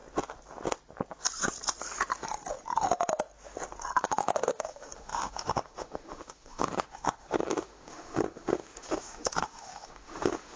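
Biting into and crunching frozen dark ice cubes, a dense run of sharp crackling crunches and chewing. Two short falling squeaks come near the middle.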